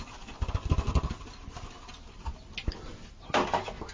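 Handling noise from a handheld microphone being moved about: a low rumble about a second in, then a short, sudden noise near the end.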